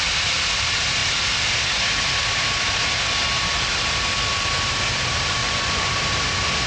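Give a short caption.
Aircraft engines running loud and steady: a wide rush of noise with a steady high whine over it.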